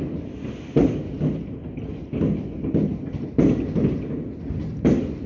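Fireworks exploding over the city: about six sharp bangs at irregular intervals, each trailing off in a rumble, over a continuous low rumble of more distant fireworks.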